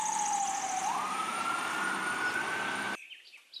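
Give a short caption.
Fire engine siren wailing over a steady background noise. Its single tone climbs, falls slowly.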